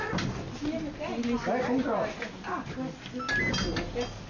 Schalterdurchgang in die Seilbahn nach der Lauchernalp
Schalterdurchgang in die Seilbahn, nur noch Wenige fahren auf die Alp, die Wintergäste sind verschwunden, im Sommer ist Ruhe und Gemuhe. Wanderer und ein Kletterer sind unterwegs